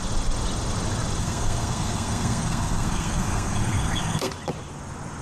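A compound bow is shot: a sharp snap of the string at release about three and a half seconds in, then a second sharp impact about a third of a second later as the field-point arrow strikes a target about 20 yards downrange. A steady rushing noise runs underneath until the shot.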